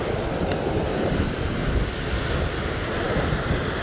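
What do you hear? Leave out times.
Rough surf breaking and washing over rock ledges, with strong wind buffeting the microphone in a steady low rumble.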